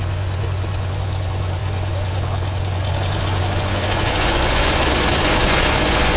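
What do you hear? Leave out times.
Piston engine and propeller of a single-engine light plane, heard from inside the cabin, running steadily at low power.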